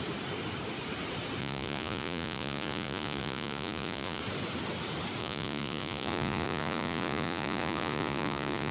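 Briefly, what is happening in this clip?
Muddy floodwater rushing over a concrete dam weir and churning below it: a steady rush of water noise.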